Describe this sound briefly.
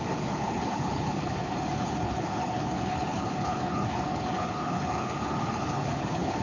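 Avtar 6500 combine harvester running while cutting wheat.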